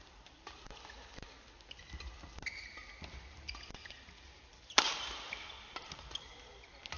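Badminton doubles rally: rackets striking the shuttlecock in quick exchanges and shoes squeaking on the court floor, with one loud smash about four and a half seconds in.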